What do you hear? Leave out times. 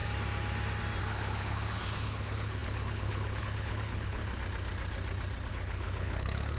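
Zetor 4011 tractor's four-cylinder diesel engine running steadily as the tractor drives along.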